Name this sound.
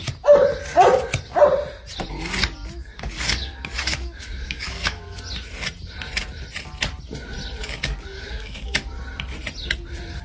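dog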